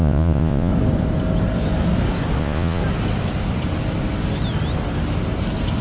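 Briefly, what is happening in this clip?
Beach ambience: a steady wash of wind buffeting the microphone and surf breaking on the shore.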